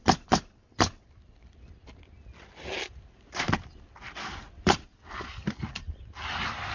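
Pneumatic roofing nailer firing four nails in quick succession into asphalt shingles, then softer scraping of shingles being handled, with one more sharp nail shot about four and a half seconds in.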